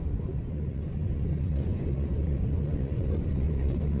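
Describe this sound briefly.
Freight train rolling past, a steady low rumble with the wheels clacking over rail joints.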